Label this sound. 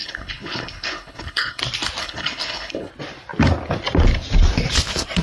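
puppy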